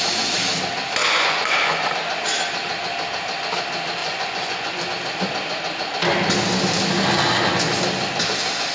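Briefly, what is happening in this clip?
Automatic paper core cutting machine running with a steady motor noise.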